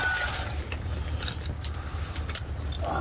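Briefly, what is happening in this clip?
Metal tongs clicking and scraping against a steel bowl and a stew pan as sliced beef is tipped onto ramen.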